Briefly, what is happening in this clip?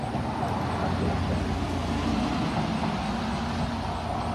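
A motor vehicle passing by.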